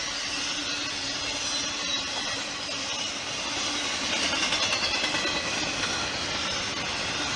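Freight train passing close by: steady rumble and rail noise from container well cars rolling over the track, with a brief burst of quick, regular wheel clatter about four and a half seconds in.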